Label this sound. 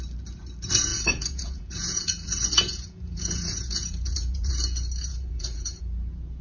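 beads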